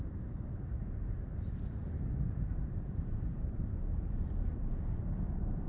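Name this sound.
ambient rumble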